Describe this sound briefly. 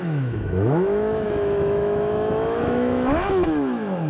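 Kawasaki ZX-10R's inline-four engine revved repeatedly through a loud exhaust.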